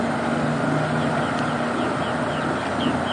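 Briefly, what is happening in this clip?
Steady low drone of distant motorboats on the water, with short high chirps from small birds repeating in quick groups of two or three.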